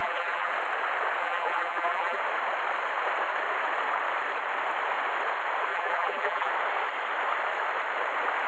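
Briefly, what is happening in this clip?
Shallow mountain stream rushing over rocks and small riffles: a loud, steady rush of water close by.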